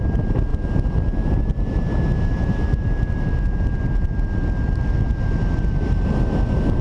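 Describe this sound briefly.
Strong wind rushing over the microphone of a camera on a paraglider in flight.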